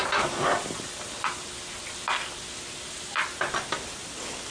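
A metal spoon stirring cashews frying in ghee in a small non-stick pan. It knocks against the pan in about eight sharp clicks at uneven intervals, bunched together near the end, over a faint sizzle of the frothing ghee.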